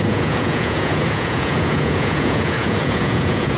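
Heavy tropical downpour: rain falling steadily as a dense, even hiss, with a low rumble underneath.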